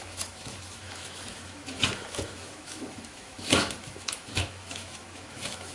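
Kami origami paper rustling and crinkling in short scattered rustles as it is handled and folded, the loudest a little past the middle.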